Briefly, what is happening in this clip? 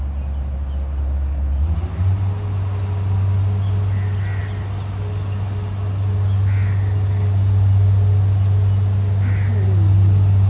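A loud, low, steady droning hum from an unseen source.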